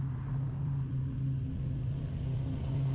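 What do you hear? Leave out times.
Stand-on zero-turn lawn mower's engine running steadily under load while cutting grass: a constant drone that swells and fades a little as the mower moves.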